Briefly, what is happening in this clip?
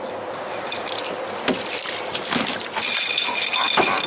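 A hooked catfish being landed by hand into an aluminium jon boat: splashing at the boat's side and a few sharp knocks.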